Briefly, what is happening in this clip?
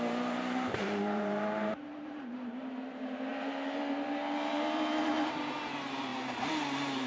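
Rally car engine working hard, its pitch repeatedly climbing and dropping back through the gears as it brakes and accelerates.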